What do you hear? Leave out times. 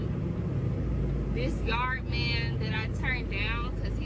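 Steady low rumble of a semi-truck's idling diesel engine heard inside the cab, under a woman's talking.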